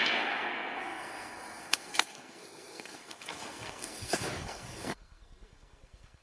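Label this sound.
rifle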